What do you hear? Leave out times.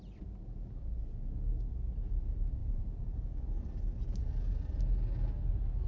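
A car driving.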